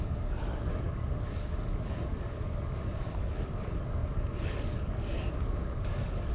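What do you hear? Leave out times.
Steady wind rush on the microphone with road and tyre noise from a moving bicycle: a continuous low rumble.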